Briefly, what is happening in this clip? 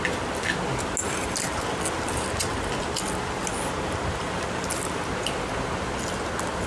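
Eating chow mein with a metal fork.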